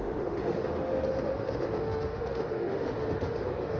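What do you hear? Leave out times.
Large-scale garden-railway model train running on its track, heard from a camera riding on one of its cars: a steady rolling hum from motor, gears and wheels, with faint irregular clicks of wheels over the rail joints.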